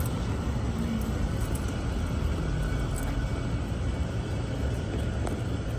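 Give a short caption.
Steady low rumble of street traffic, cars passing and running without a break, with a few faint ticks scattered through it.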